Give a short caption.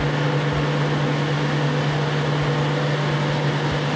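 Pool water-treatment plant machinery running steadily: a constant low hum under an even hiss.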